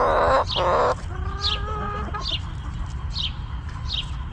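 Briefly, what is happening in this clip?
Backyard hens clucking now and then.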